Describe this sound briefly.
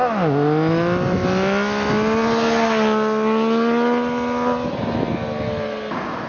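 Motorcycle engine revs up sharply and holds high revs while the bike rides a wheelie along the road.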